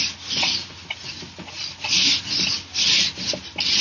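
Dry-wipe marker writing on a whiteboard: a run of short, hissy strokes in quick, uneven succession as the letters are drawn.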